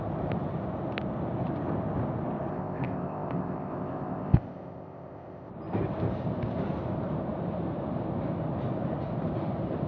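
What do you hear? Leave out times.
Running noise heard from inside a moving commuter train: a steady rumble of wheels on rails with light clicks and rattles.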